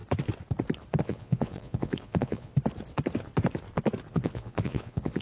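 Horse's hooves clip-clopping in a steady rhythm, several hoof strikes a second.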